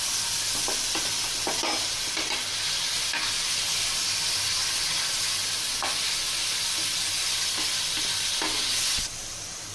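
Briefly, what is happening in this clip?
Food sizzling steadily in a hot frying pan while being stirred.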